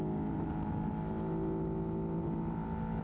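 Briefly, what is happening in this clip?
Ducati 1299 Panigale's Superquadro L-twin engine running at road speed, heard on board over loud wind rush.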